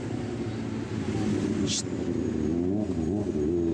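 Motor vehicle engines running in nearby street traffic, one rising in pitch about three seconds in as it accelerates, with a sharp click about halfway through.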